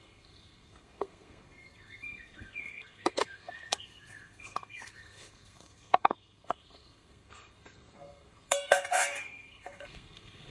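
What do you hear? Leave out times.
Stainless steel camp cookware clinking and knocking as it is handled and set down.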